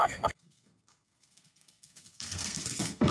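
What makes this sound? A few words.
dog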